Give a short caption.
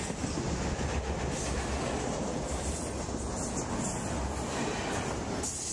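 Intermodal freight train's cars, trailers on flat cars, rolling past at close range: a loud, steady rumble and rattle of steel wheels on the rails, with clacking over the rail joints.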